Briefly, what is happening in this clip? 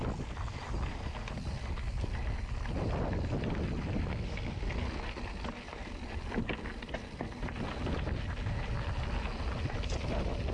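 Mountain bike ridden fast over a rough dirt trail: a steady rush of wind on the microphone and tyre rumble, with frequent rattling clicks and knocks as the bike goes over bumps.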